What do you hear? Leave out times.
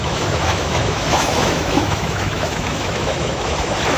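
Sea waves washing against the concrete blocks of a breakwater, with wind buffeting the microphone.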